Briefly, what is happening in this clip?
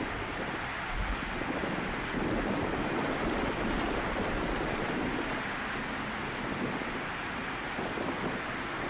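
Typhoon-force wind with heavy rain, hard gusts buffeting the microphone with a loud low rumble.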